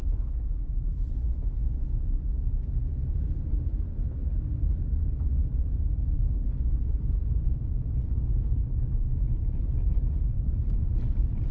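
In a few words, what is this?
car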